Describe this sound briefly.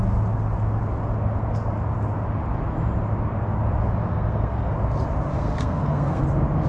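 A distant engine drones steadily.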